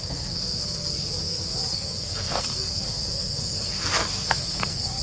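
Steady, high-pitched chorus of insects, with a few faint short rustles about halfway through and near the end.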